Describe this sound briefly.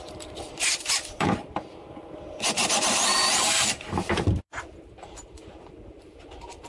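Cordless drill boring through the transom of an RC boat hull: two runs.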